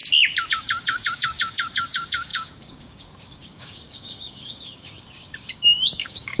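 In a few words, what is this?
bird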